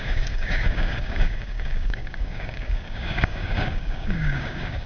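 Wind buffeting the microphone with a steady low rumble, broken by a few sharp clicks and knocks as the fish and landing net are handled in a small aluminium boat.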